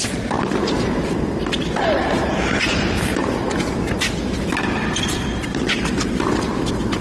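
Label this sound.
tennis ball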